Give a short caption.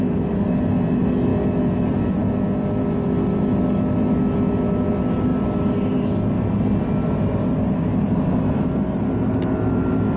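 Steady cabin noise inside an Airbus A330 airliner in its climb: a constant low drone of engines and airflow, with a few steady engine tones on top.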